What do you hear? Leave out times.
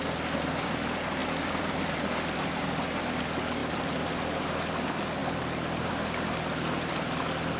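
A small boat's motor running steadily at low speed: a low hum under a constant rushing hiss of water and wind.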